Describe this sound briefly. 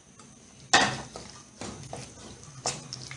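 A metal spoon stirring wet, oily mango pickle in a steel pan: wet scraping and knocks of the spoon against the pan.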